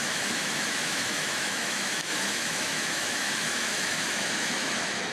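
Ground firework fountain (a "Vulkan") spraying sparks with a loud, steady hissing rush, starting to fade near the end.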